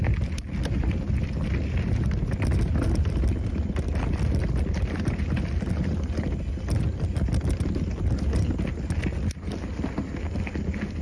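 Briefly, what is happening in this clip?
Mountain bike rolling over a dirt trail: steady wind and tyre rumble with frequent rattling clicks and knocks, and one sharp knock late on.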